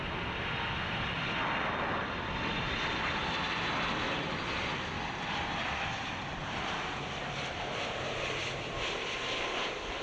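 Boeing 747-400 on low final approach, its four turbofan engines at approach power making a loud, steady jet noise with a faint whine over it.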